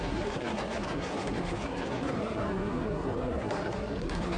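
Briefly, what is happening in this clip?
Curling brooms sweeping the ice in a fast run of scrubbing strokes, over the low rumble of a granite curling stone sliding.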